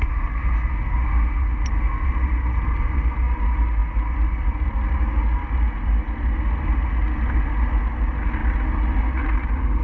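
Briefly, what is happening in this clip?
Steady low rumble of wind and road noise on a moving camera's microphone.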